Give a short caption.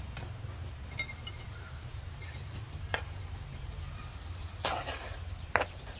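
Knife slicing sausage on a plastic cutting board: irregular sharp taps and clicks as the blade meets the board.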